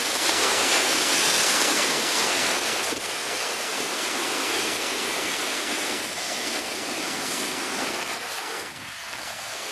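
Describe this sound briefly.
Ocean surf breaking and washing onto a beach, with wind.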